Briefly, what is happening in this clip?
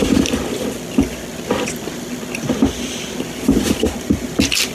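People chewing bites of a blueberry snack cake, with small wet mouth clicks and smacks scattered throughout.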